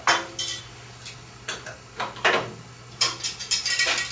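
Light clicks and knocks of a wooden bandsaw tenon jig being handled and clamped onto the saw's rip fence: a few scattered taps, then a quick run of small clatters near the end.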